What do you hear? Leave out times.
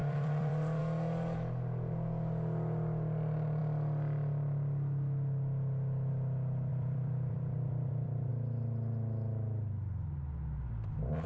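Straight-piped Toyota GR86's 2.4-litre flat-four exhaust, heard from inside the cabin while driving.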